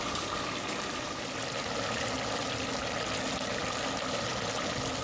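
Chicken masala bubbling steadily in a pot on a high gas flame as the juices from the chicken boil off.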